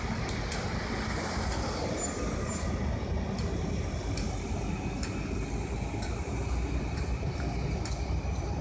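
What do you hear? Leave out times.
Gillig BRT hybrid bus with a Cummins ISB 6.7-litre diesel pulling away from a stop, its engine sound fading as it moves off into a steady low rumble.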